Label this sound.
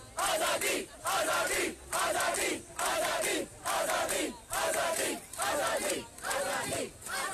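crowd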